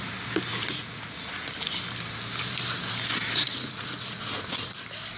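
A bluefish being handled and cut on a fish-cleaning board: two sharp knocks about half a second in, then soft wet scraping and crackling as the knife starts the fillet. Under it runs a steady low hum.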